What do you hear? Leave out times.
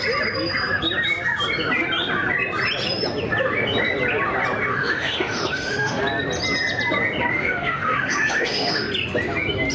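White-rumped shamas singing loud and without pause: a dense tangle of rapid varied whistles, trills and harsher notes, several birds singing over one another.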